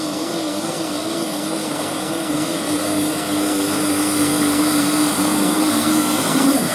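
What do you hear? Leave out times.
Super stock diesel 4x4 pulling truck at full throttle, dragging a weight-transfer sled.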